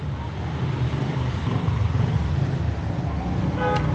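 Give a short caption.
Busy street traffic: a steady low rumble of vehicle engines that slowly grows louder.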